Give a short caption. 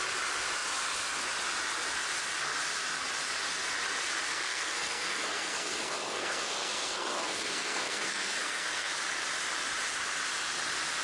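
Akron severe-duty water monitor firing a straight high-pressure jet, a steady hiss of water and spray striking a bulldozer.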